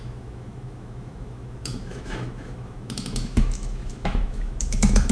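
Typing on a computer keyboard: scattered keystrokes in small clusters, with a quicker run of keys near the end.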